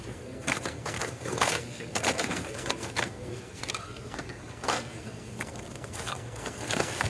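Plastic blister-carded Hot Wheels toy cars clattering and rustling as they are flipped through by hand in a bin, an irregular run of sharp plastic clicks and cardboard scrapes over a steady low hum.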